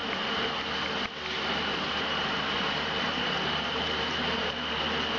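Steady mechanical hum under a hiss, with a thin high whine above it and a faint knock about one and a half seconds in.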